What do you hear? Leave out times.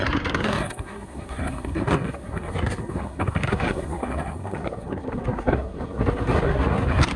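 Wind buffeting the microphone: a loud, gusting rumble that swells and drops throughout.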